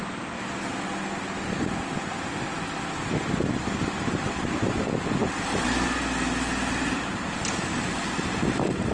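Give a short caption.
Diesel engine of a railway draisine (track maintenance vehicle with crane) running as the vehicle moves off along the track.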